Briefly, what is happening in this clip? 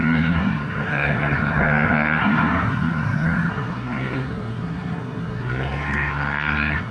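Several small racing engines of the snowmobiles and bikes on the ice, running as a steady drone.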